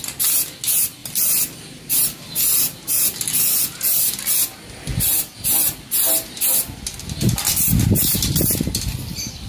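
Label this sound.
spray paint can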